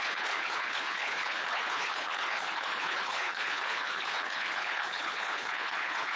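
Audience applauding steadily, a dense round of many hands clapping.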